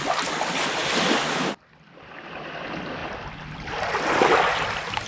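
A loud, steady rushing hiss that cuts off abruptly about one and a half seconds in. Then small waves wash gently onto a sandy beach, one wash swelling up past the middle and fading away.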